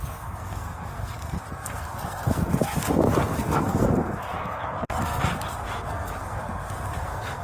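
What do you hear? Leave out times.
Golden retriever on a walk.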